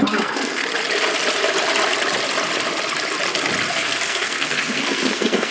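Toilet flushing: water rushes suddenly into the bowl just after the start, then pours in steadily around a load of biscuits.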